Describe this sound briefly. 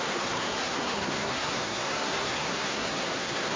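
Loud, steady rush of freefall wind over the skydiving camera's microphone.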